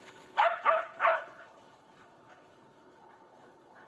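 A dog barking three times in quick succession.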